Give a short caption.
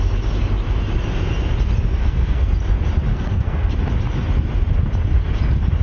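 Wind rushing over the microphone of a camera held out of a moving car's open window, over a steady low rumble of the car's tyres and engine.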